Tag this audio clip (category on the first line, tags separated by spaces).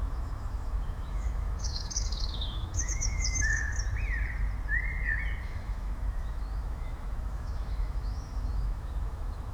Soundscapes > Nature
meadow raspberry-pi nature natural-soundscape